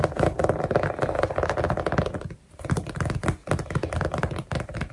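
Fingertips tapping and scratching fast on a tufted rug and fabric: a dense run of quick taps, with a brief pause a little past halfway.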